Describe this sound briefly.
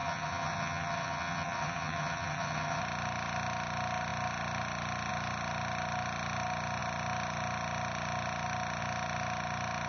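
Hill EC-3000 electric high-pressure air compressor running steadily, with a fast even pulse under a constant mechanical drone. It is pumping a 480cc carbon fibre air-rifle tank up past 160 bar toward a 250 bar fill.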